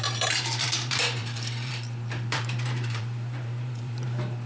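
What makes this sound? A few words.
coins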